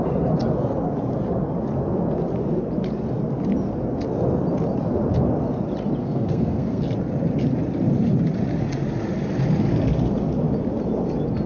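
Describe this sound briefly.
Wind buffeting the microphone in a steady low rumble, with light footsteps ticking on pavement as the camera is carried along.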